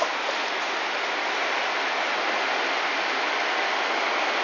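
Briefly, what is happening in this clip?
Steady rushing outdoor noise with a few sharp clicks and knocks on metal.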